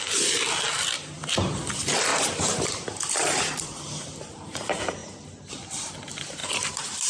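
Irregular scraping and rubbing on plywood, a stroke every second or two, with a few sharp knocks, as a plywood sheet and a wooden strip are handled and slid on a sawdust-covered floor.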